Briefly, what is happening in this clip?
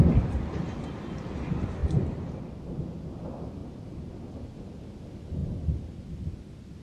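Thunder rumbling over rain.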